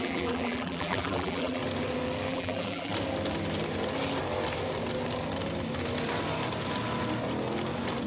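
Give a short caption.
Mega mud truck's engine running hard as it plows through deep swamp mud, its note held at a fairly steady pitch with small rises and dips, over the rush and splash of churned mud and water.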